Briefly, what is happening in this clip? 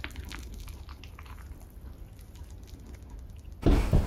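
A metal spoon scraping and crunching faintly through a crisp panko crumb topping in a glass baking dish, with small clicks.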